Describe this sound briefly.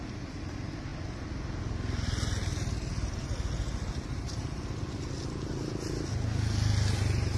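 Road traffic.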